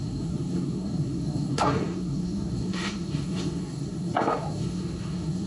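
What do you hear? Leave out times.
Kitchenware handled on a gas stove: about half a dozen short knocks and clinks of a saucepan, a can and utensils.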